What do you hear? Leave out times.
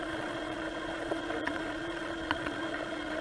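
A steady electric hum at one fixed pitch, with a few faint clicks and taps scattered through it.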